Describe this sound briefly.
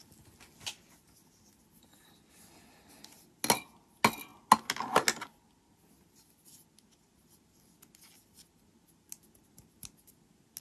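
Hard plastic toy doctor-kit pieces, including toy scissors, clicking, tapping and clattering against each other and the plastic carry case as they are handled and fitted into place.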